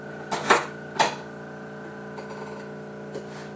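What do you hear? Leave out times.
Glass wine bottles knocking and clinking against a plywood filler stand as they are handled and set in place.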